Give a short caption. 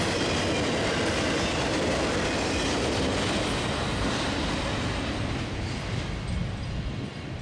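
Florida East Coast Railway freight train passing at speed.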